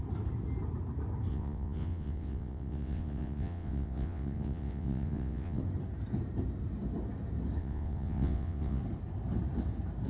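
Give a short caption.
Articulated city trams passing close by on street track: a steady rolling rumble with the wheels clicking over the rail joints.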